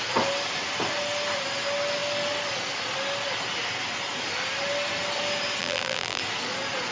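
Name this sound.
machinery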